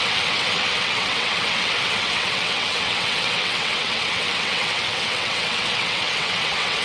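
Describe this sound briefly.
Heavy rain pouring down, a loud steady hiss that keeps up without a break.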